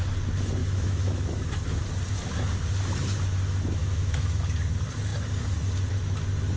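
A sportfishing boat's engines running at a steady low drone, with water rushing along the hull and wind buffeting the microphone.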